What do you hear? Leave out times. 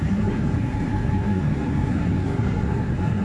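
Steady cabin noise of a Boeing 787-8 climbing after takeoff: a low rumble of engines and airflow.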